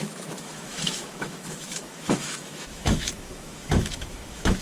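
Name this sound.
soil tamping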